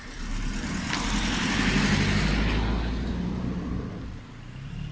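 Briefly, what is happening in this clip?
A car driving past on an asphalt street.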